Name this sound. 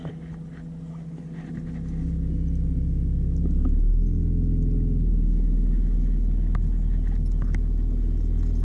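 boat motor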